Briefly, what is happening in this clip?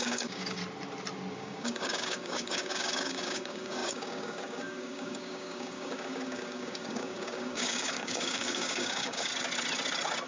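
Jeweller's bench work on a metal pendant.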